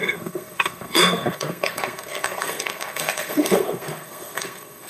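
Scattered clicks and clinks of small objects being handled, with one sharp knock about a second in.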